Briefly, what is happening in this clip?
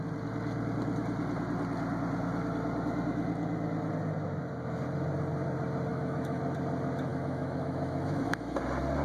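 Jeep Cherokee XJ's engine running at low revs under load as it crawls up a steep rock ledge.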